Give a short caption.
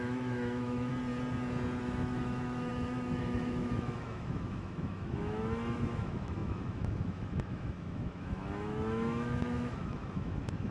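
Two-stroke snowmobile engine under way, its pitch rising and falling as the throttle is worked.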